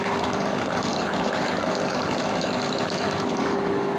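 Aquarium water running out of a tube fed by a submersible suction pump and splashing steadily into the tank below.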